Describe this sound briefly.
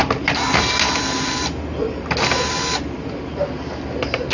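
Electric screwdriver whirring in three short bursts as it backs screws out of a laptop's plastic bottom case, with a few sharp clicks and taps between them.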